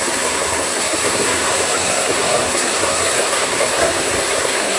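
Steady rushing of water in a shallow ditch, an even hiss that holds level throughout.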